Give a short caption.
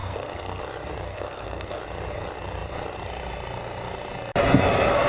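Electric hand mixer running steadily, its beaters whisking cake batter in a glass bowl.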